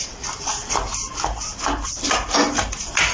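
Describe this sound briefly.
Knife cutting through rows of rolled, oiled yufka pastry (büzme tatlısı) in a baking tray.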